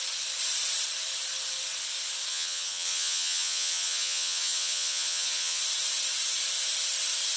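Corded high-speed electric drill running steadily at full speed, spinning a metal gearbox shaft against 120-grit sandpaper. A steady motor whine sits under the loud hiss of the sandpaper sanding the shaft's black finish off.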